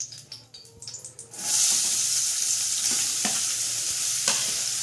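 Chopped onions dropped into hot oil in a stainless steel kadhai: after a few light clinks, a loud frying sizzle starts suddenly about one and a half seconds in and runs on steadily, with a few knocks of the steel plate against the pan.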